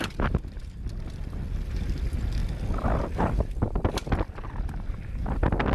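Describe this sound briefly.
Wind buffeting the action camera's microphone over the tyre noise of a Specialized Demo 8 downhill mountain bike rolling down a dirt trail.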